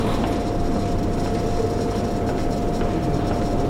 Passage Airport to Trainstation, Frankfurt am Main, Deutschland - Corona Anouncement
Another recording of this aisle, now some people are passing, some policeman passes by talking (what is he doing there, meaning me with the recording device), again the anouncement is made that people should not be in masses - which would have been a good reminder at the main station at this day but not here, in this very empty hall...